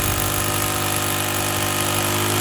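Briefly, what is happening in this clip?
Bosch UniversalHammer 18V cordless SDS-plus rotary hammer hammer-drilling.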